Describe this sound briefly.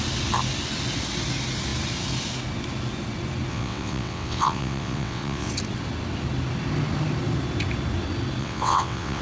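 A steady low rumble, like a motor or traffic, runs throughout, with a few sharp clicks scattered through it.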